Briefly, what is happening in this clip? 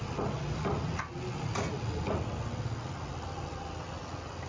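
A ladle clinking against a large metal cooking pot and serving bowls: a string of sharp, irregular clinks while curry is dished out. Underneath runs a steady low engine rumble.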